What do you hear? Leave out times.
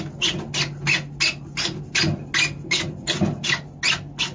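Plastic flush-pipe nut at the back of a toilet pan being screwed up by hand.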